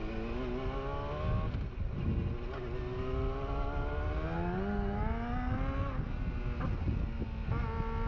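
Yamaha YZF-R6's inline-four engine accelerating through the gears: the pitch climbs, drops at a shift about one and a half seconds in, climbs again and drops at another shift around five and a half seconds in, then holds steadier near the end. Wind noise rushes over the microphone throughout.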